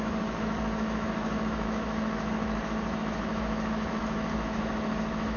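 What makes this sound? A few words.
generator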